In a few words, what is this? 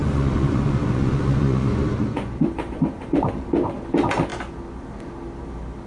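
ultrasound machine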